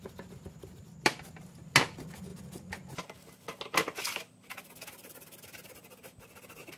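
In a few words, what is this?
water spray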